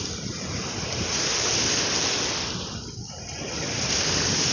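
Choppy lake waves washing in at the shore, with wind buffeting the microphone. The rush swells and eases, dipping about three seconds in.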